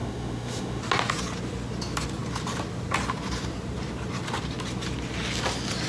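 Pages of a picture book being handled and turned: a sharp tap about a second in, then faint paper rustles, growing a little louder near the end as a page flips over.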